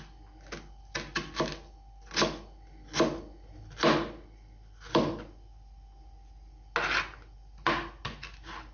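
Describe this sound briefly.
Cleaver chopping ginger on a cutting board.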